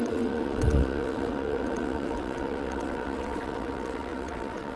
Soundscapes > Urban
Audio of tram passing by. Location is Tampere, Hervanta. Recorded in winter 2025. No snow, wet roads, not windy. Recorded with iPhone 13 mini, using in-built voice memo app.
tampere, tram, vehicle